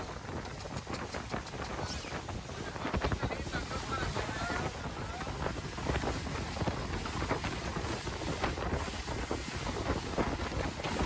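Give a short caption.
Panga's outboard motor running under way through rough swells, with heavy wind buffeting the microphone and the hull knocking and splashing over the waves.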